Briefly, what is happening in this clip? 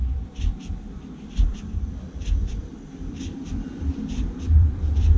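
Hands working crochet thread close to the microphone: low rubbing and handling noise.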